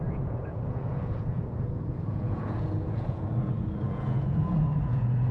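Embraer 545 business jet's turbofan engines whining as it touches down and rolls out, with a high whine slowly falling in pitch in the second half. The sound is buried under heavy wind noise on the microphone.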